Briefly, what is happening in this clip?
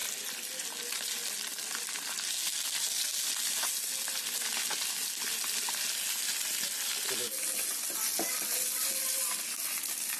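Hot oil sizzling steadily around whole turmeric-coated fish shallow-frying in an iron pan, with a few faint clicks as a spatula turns the fish.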